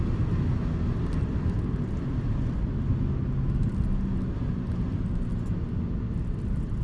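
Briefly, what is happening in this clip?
Steady road and engine noise heard inside a moving car's cabin.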